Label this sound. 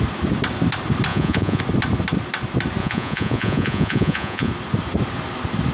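hammer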